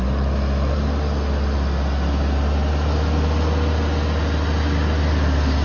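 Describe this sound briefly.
Bombardier Muskeg MCD2 tracked carrier's Perkins turbo diesel engine running steadily.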